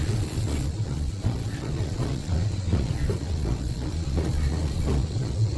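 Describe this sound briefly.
Haine-Saint-Pierre tank steam locomotive heard from its footplate while running, a steady low rumble with knocks and rattles.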